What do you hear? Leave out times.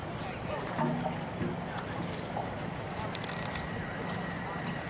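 Outdoor background noise with faint, indistinct voices.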